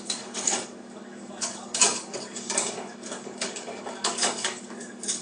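Metal utensils clinking and rattling as hands rummage through a dishwasher's utensil basket for a pair of hand-mixer beaters: a run of irregular light clicks and clatters over a faint steady hum.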